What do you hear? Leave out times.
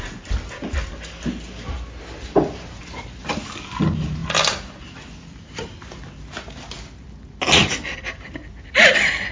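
A dog panting.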